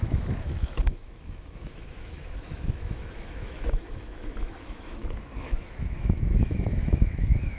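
Wind buffeting the microphone with an uneven low rumble, as from riding a bike. A sharp click comes just under a second in, and a faint wavering high tone runs through the last few seconds.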